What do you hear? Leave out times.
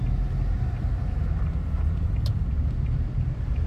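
Car engine and road rumble heard from inside the cabin as the car moves off in traffic on a wet road.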